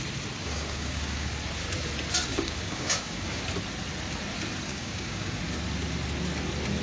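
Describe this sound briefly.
Steady hiss and low hum of a busy roadside food stall.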